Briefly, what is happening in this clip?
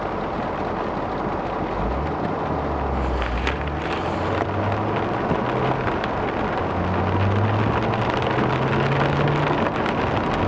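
Heavy rain beating steadily on a car's roof and windshield, heard from inside the cabin.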